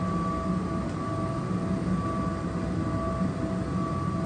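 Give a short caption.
Machinery of a 1920s wood-chip boiler plant running with a steady mechanical hum and a faint pulsing tone.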